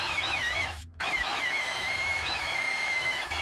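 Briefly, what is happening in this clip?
Old electric drill spinning a wire wheel against the rusty bearing hub mounting surface of a Subaru rear knuckle, scrubbing off rust.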